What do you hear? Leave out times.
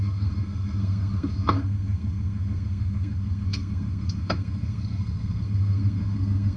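Vehicle engine idling: a steady low hum.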